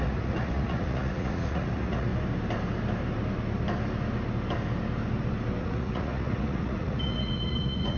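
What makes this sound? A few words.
telehandler engine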